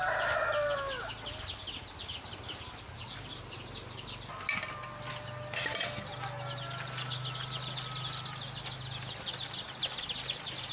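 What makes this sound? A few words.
rooster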